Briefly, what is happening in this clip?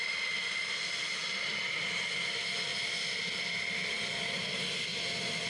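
F-16C Block 52's Pratt & Whitney F100-PW-229 turbofan at taxi power as the jet rolls past.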